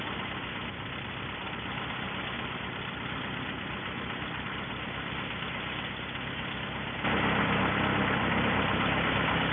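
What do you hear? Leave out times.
An engine running steadily.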